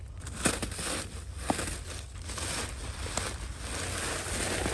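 Plastic bags and loose trash crinkling and rustling as they are picked through by hand, in short irregular bursts with a few light clicks.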